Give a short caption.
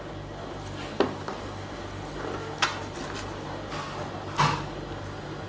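Kitchen knife cutting raw chicken meat off the bone on a plastic cutting board, with a few short, sharp clicks and taps of the blade against the board. A steady low hum runs underneath.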